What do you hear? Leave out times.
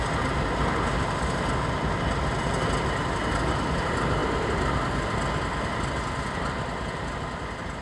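Diesel freight locomotives running with a steady, heavy rumble.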